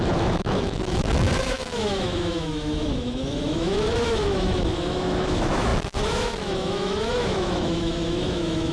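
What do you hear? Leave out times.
FPV racing quadcopter's electric motors and propellers whining loudly, heard from its onboard camera, the pitch rising and falling constantly as the throttle changes through the turns.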